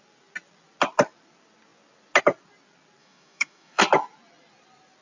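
Computer mouse button clicking: three pairs of sharp clicks, each a quick click-click, about a second and a half apart, with a couple of fainter ticks between them.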